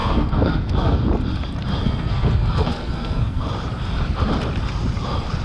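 Wind buffeting the camera microphone as a mountain bike descends a dirt singletrack at speed, with tyre rumble on the dirt and repeated knocks and rattles from the bike over bumps and roots.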